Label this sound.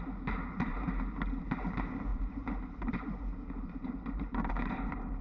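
trolleybus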